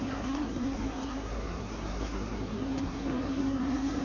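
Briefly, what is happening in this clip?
Vaporetto water bus's diesel engine running steadily as the boat cruises, a constant hum over a low rumble, with water and wind noise.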